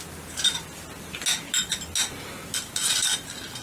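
A few light clinks and taps from a drinking glass of coffee being handled, spaced irregularly, with a short cluster of them near the end.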